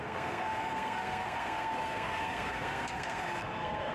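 Steady machine noise with a held tone, its hiss cutting off suddenly near the end.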